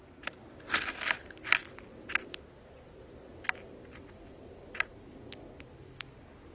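Irregular sharp clicks and crunches of a female northern cardinal pecking and cracking seed in a birdseed dish close to the microphone, with a quick flurry of them about a second in and single clicks after that.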